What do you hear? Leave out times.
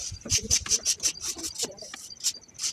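Small hand tool scraping and carving into a plaster wall.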